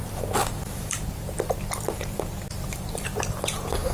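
Crisp waffle being bitten and chewed close to the microphone: irregular crunches and small crackles, several a second.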